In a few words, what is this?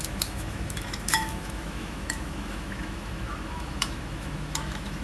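spoon on glass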